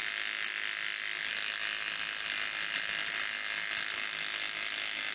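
Electric animal hair clippers running with a steady buzz, clipping the fur of a sugar glider around the wound in its gliding membrane to prepare the site for stitching.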